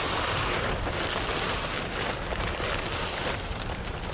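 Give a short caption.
Rustling and crinkling of plastic bags of rock salt being handled, over a steady low rumble like wind on the microphone.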